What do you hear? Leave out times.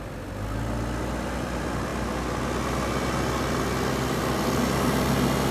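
JCB backhoe loader's diesel engine working, revving up and easing back several times as the machine moves and pushes soil.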